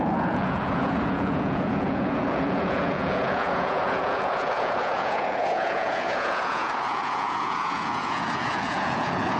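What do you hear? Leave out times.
Jet engine noise from F-15 Eagle fighters taking off and flying past: loud and continuous.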